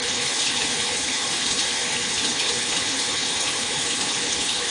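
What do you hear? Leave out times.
Maytag Centennial top-load washer filling its tub with water: a steady, unbroken rush of water spraying in. The fill is for the rinse stage of its delicate cycle.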